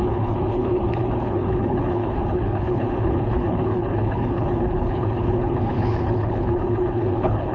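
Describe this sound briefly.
Steady wind and road noise from a road bicycle riding at speed, heard through a handlebar-mounted camera microphone.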